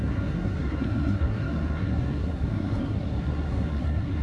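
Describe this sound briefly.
Boeing 737-900 cabin noise: a steady low rumble and rush of the CFM56 jet engines and airflow.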